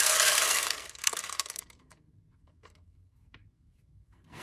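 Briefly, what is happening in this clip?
LEGO bricks being taken apart by hand: the clear plastic bottle sections of the Ship in a Bottle set are pried off, with clicks, snaps, scraping and clatter of hard plastic pieces in irregular bursts.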